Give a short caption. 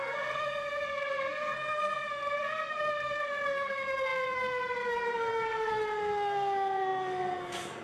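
Fire engine siren wailing.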